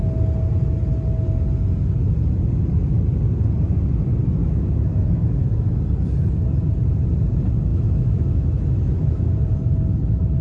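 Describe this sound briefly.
Airliner cabin noise while climbing through cloud: a steady, loud low rumble of jet engines and rushing air. A thin steady whine comes and goes over it.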